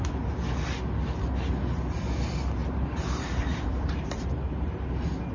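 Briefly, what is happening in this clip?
Hands kneading crumbly flour dough on a wooden cutting board: soft, irregular rubbing, pressing and rolling sounds.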